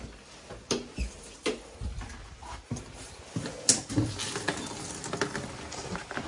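Scattered small clicks, knocks and rustles of someone moving about and handling the latch of a glass door, the sharpest click about three and a half seconds in.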